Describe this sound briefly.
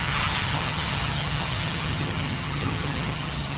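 Lockheed C-130 Hercules's four Allison T56 turboprop engines at takeoff power as it rolls down the runway and lifts off.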